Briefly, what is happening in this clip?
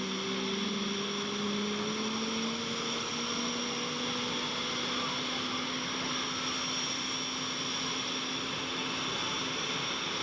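Several F/A-18 Hornet jet engines (twin General Electric F404 turbofans) starting up on the ramp. A steady high turbine whine sits over lower tones that slowly rise in pitch as the engines spool up.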